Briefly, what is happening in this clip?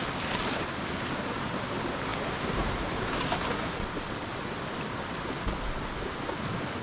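Steady rushing of a river flowing over a small waterfall cascade, with a few brief soft rustles now and then.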